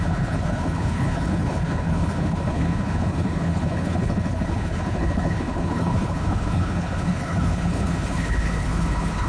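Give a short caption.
Helicopter's turbine engine and rotor heard from inside the cabin: a steady, loud drone with a high turbine whine over it, as the helicopter sets down with the rotor still turning.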